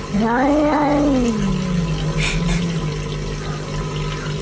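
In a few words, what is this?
cat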